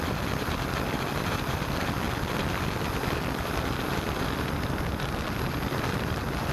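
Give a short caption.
S650 hexcopter's electric motors and propellers running steadily in flight, heard close up through the onboard keychain camera's microphone as an even rushing drone with a faint low hum.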